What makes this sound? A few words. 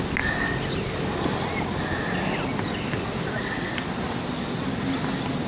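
mortar and pestle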